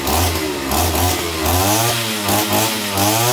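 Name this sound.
brushcutter engine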